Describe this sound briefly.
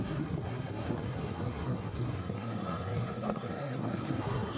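Steady road noise of a motorcycle riding in city traffic, with the engine and wind on the microphone.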